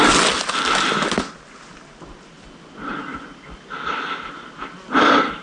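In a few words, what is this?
breathing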